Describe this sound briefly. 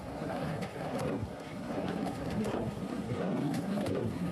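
New Holland 575 small square baler running empty off a tractor's PTO.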